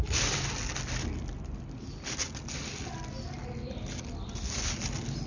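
Clear plastic wrapping on 5-inch firework display shells crinkling in a few short rustles as a hand grips and turns the shells in their mortar tubes, over a low steady hum.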